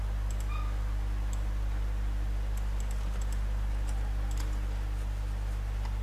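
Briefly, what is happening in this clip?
Scattered faint clicks of a computer mouse and keyboard, a dozen or so spread unevenly, over a steady low hum.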